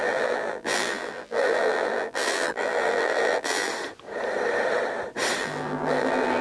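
A person breathing heavily in ragged gasps, about seven breaths of a second or so each. Orchestral strings fade in about five and a half seconds in.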